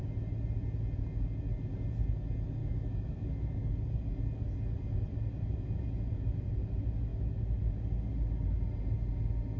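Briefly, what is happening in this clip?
Steady low rumble and hum of a McDonnell Douglas MD-88 heard from inside the cabin, its rear-mounted Pratt & Whitney JT8D turbofans running as it taxis.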